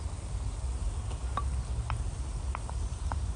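Wooden spoon knocking and scraping against a ceramic plate as tomato paste is scraped off into the frying pan: several sharp clicks, the loudest about one and a half and two and a half seconds in, over a low steady rumble.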